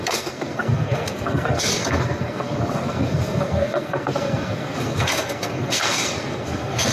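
Murmur of many voices in a large hall, with scattered sharp clacks and knocks of foosball balls and rods on the tables, a quick run of ticks about four seconds in.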